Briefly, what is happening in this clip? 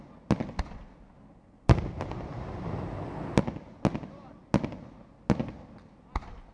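Daytime aerial fireworks: a rapid, irregular run of sharp bangs from bursting shells.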